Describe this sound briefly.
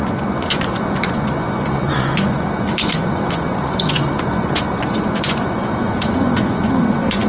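Eurasian jay pecking at peanuts on paving: irregular sharp taps and cracks of its beak against nuts and stone, about a dozen, over steady background noise.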